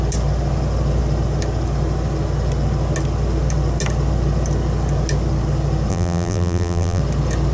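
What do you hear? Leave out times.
Sparse, irregular small metallic clicks of a hook pick and tension tool working the pins of a brass challenge-lock cylinder held in a false set, over a steady low hum.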